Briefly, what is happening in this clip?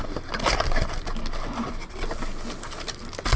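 Foil-wrapped baseball card packs crinkling and rustling as they are handled and laid down on a table.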